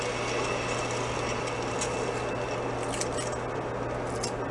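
Steady low electrical hum, with a few faint clicks and scuffs as a steel motorcycle exhaust pipe is turned over in gloved hands.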